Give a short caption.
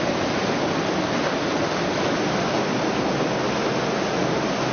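Waterfall and white water of the River Lyd: a loud, steady rush of water falling and churning in a pool, unchanging throughout.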